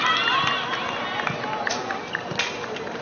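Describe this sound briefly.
Many overlapping voices of players and onlookers calling and shouting across an outdoor soccer field, with a few sharp clicks scattered through.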